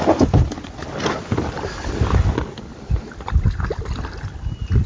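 Water splashing and sloshing as a hooked crucian carp is played and drawn in through the reeds. Irregular low thumps and rustles run through it.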